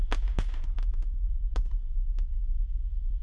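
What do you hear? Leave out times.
Nico Funky Monkey firework fountain compound spraying crackling stars.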